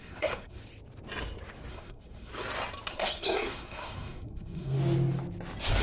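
Aluminium Yamaha RX-King engine covers clinking and knocking as they are handled and set down on a concrete floor: a few sharp clinks, with a louder knock about five and a half seconds in.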